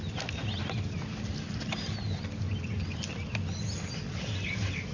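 Rural outdoor ambience: faint chirping bird calls over a steady low hum, with a few sharp clicks.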